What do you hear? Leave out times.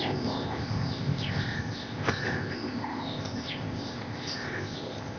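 Small birds chirping in the background.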